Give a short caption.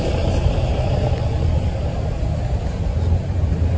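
Tour bus driving past close by.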